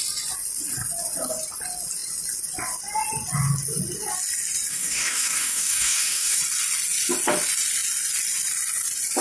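Semolina-coated Bombay duck fish shallow-frying on a hot tawa: a steady oil sizzle that grows louder about halfway through. A sharp clack of the metal spatula against the tawa about three-quarters of the way in, and a lighter one near the end.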